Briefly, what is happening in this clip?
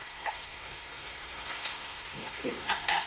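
Food sizzling in a hot wok with a steady hiss, while a metal utensil stirs and clicks against the pan now and then.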